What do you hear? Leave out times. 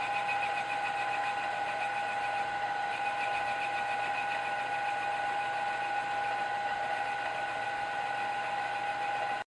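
Milling machine spindle running with a steady whine as a boring bar feeds down into a brass steam engine cylinder.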